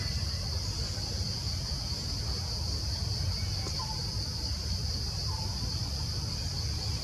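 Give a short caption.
Forest ambience: a steady high drone, typical of insects, over a low rumble.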